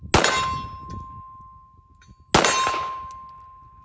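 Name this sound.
pistol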